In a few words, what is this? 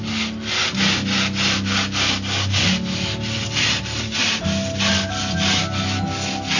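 hand saw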